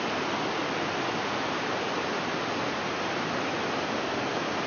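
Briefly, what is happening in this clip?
Shallow, rocky stream rippling over stones.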